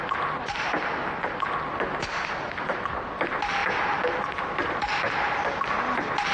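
Table tennis balls clicking off rackets and the table in a quick, irregular stream of several sharp clicks a second. A coach is feeding balls from a basket to a player hitting backhand drives.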